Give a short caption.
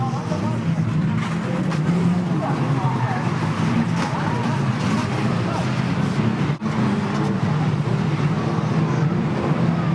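A pack of banger racing cars running hard on a shale oval, engines revving and rising and falling in pitch, with tyres skidding and sliding.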